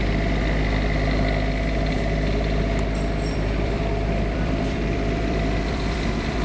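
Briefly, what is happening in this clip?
Onan Quiet Diesel 7500 RV generator, its Kubota diesel engine running at a steady constant speed with an even hum.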